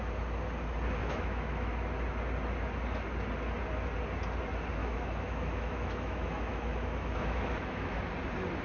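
Steady loud cabin noise inside an Airbus A320neo, with a deep rumble that drops away about seven and a half seconds in.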